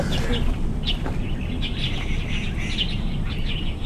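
Birds chirping: short high calls repeating every second or so over faint outdoor background noise.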